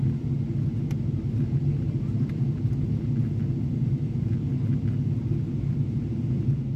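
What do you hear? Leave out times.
Steady low rumble of jet airliner cabin noise, engines and airflow, heard inside the cabin during the descent.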